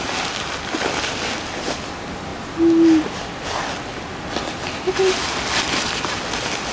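Disposable diaper rustling and crinkling in short bursts as it is unfastened and handled, over a steady background hiss. There is a sharp crinkle just after the start, and two brief low hums about two and a half and five seconds in.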